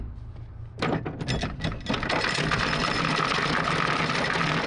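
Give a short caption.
Anchor chain paying out over the bow windlass: a few metal clanks.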